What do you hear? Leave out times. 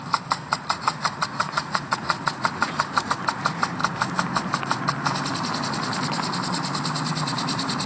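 Orbit impulse sprinkler with an all-metal head running.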